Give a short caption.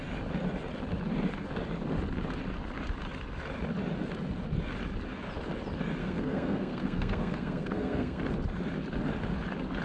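Mountain bike rolling along a dirt and gravel track: a steady rumble of tyres on the surface with light rattles from the bike, and wind noise on the microphone.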